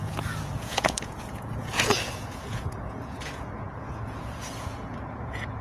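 A steady low background rumble, broken by a few sharp clicks and taps scattered through.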